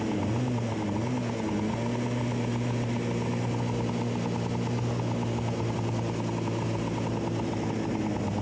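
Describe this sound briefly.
Several 125cc two-stroke shifter kart engines running at idle and being blipped, their pitches rising and falling over one another above a steady idle drone.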